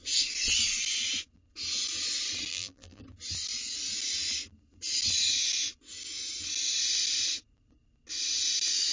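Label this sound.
barn owl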